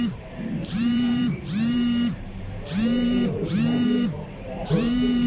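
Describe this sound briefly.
A repeating alarm-like tone.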